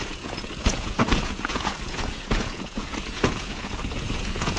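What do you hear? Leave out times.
Nukeproof MEGA enduro mountain bike riding down a dirt forest singletrack: tyres rolling over dirt and roots, with the bike rattling and clattering over the bumps and a low wind rumble on the camera's microphone.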